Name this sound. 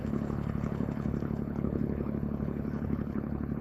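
mechanical hum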